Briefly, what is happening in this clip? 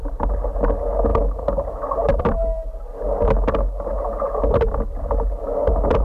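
Water rushing and splashing along the hull of a racing eight under way, rising and falling in level, with many sharp clicks from the oars and rigging. The sound is somewhat muffled, with little in the high end.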